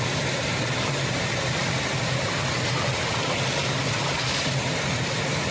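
Shallow stream running steadily over stones, with water splashing and pouring off a mesh net as it is lifted out about two-thirds of the way through.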